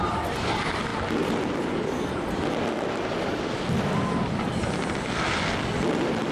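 Aerial fireworks going off in quick succession, their booms and crackle running together into one continuous wash of sound.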